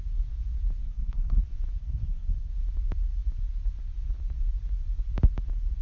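Phone microphone handling noise: a low, muffled rumble with a few soft knocks as the phone is held and jostled close to the body.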